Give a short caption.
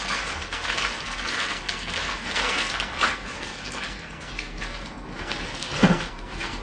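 Plastic packaging crinkling and rustling as wrapped parts and a bag of papers are handled and unwrapped.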